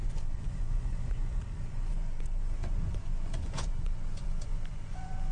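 A 2005 Kia Grand Carnival minivan moving slowly, with a steady low engine and road rumble inside the cabin and a few light clicks. About five seconds in, a parking sensor starts beeping in short repeated tones as the van nears a wall.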